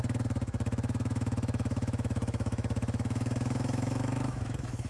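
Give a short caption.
Engine of the vehicle towing a snow tube, running steadily under a light load.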